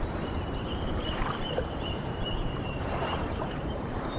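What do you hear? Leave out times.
Steady outdoor ambience: an even wash of water and wind noise.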